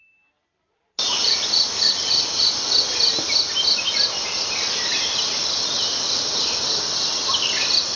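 Dense insect chorus with a high trill pulsing about three times a second and scattered bird chirps, cutting in abruptly about a second in, after the fading ring of a ding and a moment of silence.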